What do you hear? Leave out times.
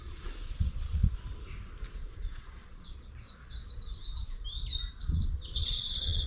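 Small songbirds singing.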